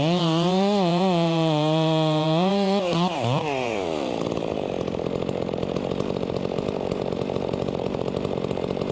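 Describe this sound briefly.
Gas chainsaw cutting a tree trunk at full throttle, its pitch wavering under load.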